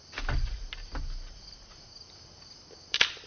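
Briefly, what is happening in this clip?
A steady, high-pitched insect chorus runs throughout, with about a dozen sharp, irregularly spaced wooden knocks and clicks from handling sticks during camp work.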